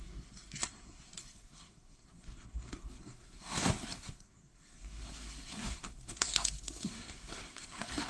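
Plastic sack crinkling as bamboo shoots are handled into it, loudest about three and a half seconds in, then footsteps crunching through dry bamboo leaf litter and twigs.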